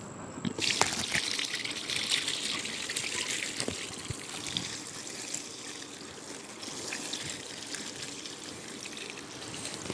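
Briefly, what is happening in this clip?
Water poured from a plastic jug onto grass and soil, splashing and trickling into the ground.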